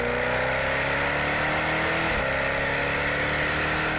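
Jaguar F-Type Coupe's engine accelerating hard, its note climbing steadily, with a short break about two seconds in as it shifts up a gear, then climbing again.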